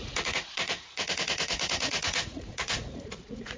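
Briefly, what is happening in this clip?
Milwaukee cordless drill driver running screws into steel siding trim, in short bursts of rapid, even clicking.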